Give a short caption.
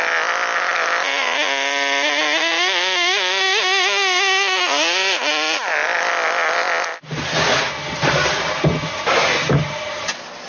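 Resanta petrol chainsaw running at high revs while cutting through birch logs, its buzzing pitch rising and falling, heard in several short cut-together takes.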